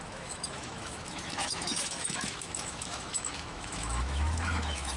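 Dogs playing and tussling: brief dog sounds over scattered scuffs and clicks of paws on dirt and wood chips. A low rumble comes in about four seconds in.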